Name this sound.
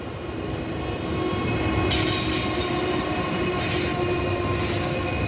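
freight train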